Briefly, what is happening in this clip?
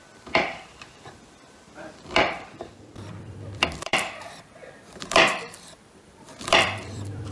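Table knife slicing a banana into rounds on a wooden chopping board.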